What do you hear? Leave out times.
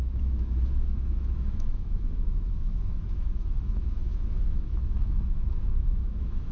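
Cabin sound of an Audi RS3 driving on a dirt road: a steady heavy rumble of tyres and road with the turbocharged five-cylinder engine underneath, and a few sharp ticks along the way.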